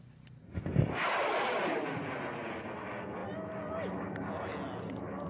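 High-power rocket's solid-fuel motor igniting about half a second in with a sudden bang, then a loud rushing roar that slowly fades as the rocket climbs away. Voices call out briefly partway through.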